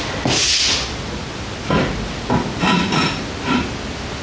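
Scattered light knocks and a short scraping hiss about half a second in: handling noise as a string line is drawn tight between jack stands.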